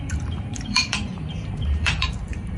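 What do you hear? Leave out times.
A spoon clinking and scraping against a ceramic bowl of rice porridge while eating.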